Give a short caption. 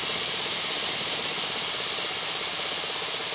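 Compressed air blasting steadily out of a brass blow nozzle fed from a vintage compressor's tank: a loud, even hiss.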